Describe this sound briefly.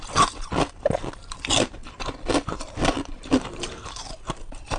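Ice being bitten and chewed close to the microphone.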